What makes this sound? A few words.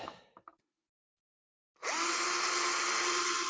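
drill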